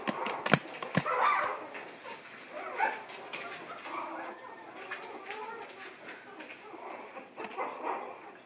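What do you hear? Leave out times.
Three-week-old puppies whimpering and squeaking in short, irregular high-pitched cries.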